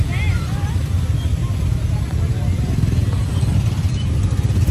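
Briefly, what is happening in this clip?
Street ambience.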